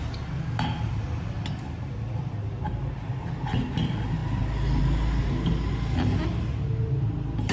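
Steel swing arm of a homemade motor cutter being turned on its upright post: a few light metal clicks and knocks, then one louder metal clunk near the end as the arm is set down. A steady low hum runs underneath.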